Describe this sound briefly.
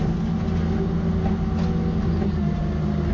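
Cat 305.5E mini excavator's diesel engine running steadily under digging load, with a higher steady whine over it, heard from the operator's cab.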